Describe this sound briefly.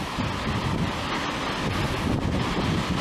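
Rough sea surf breaking and washing up a beach, a steady roar of water.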